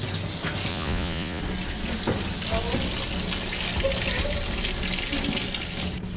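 Kitchen faucet's pull-down sprayer running, water rushing out as it is held to the mouth to drink; it shuts off suddenly shortly before the end.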